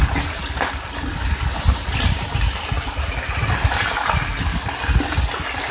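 Tilapia and bangus fish fillets sizzling on a hot grill pan as they are turned and laid down with metal tongs, with one light click about half a second in.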